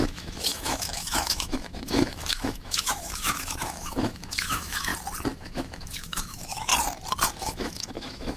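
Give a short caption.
Hard ice cubes being bitten and chewed close to the microphone: repeated loud, sharp cracks and crunches as the ice breaks between the teeth, coming in runs throughout. The cubes are hollow tube-shaped igloo ice.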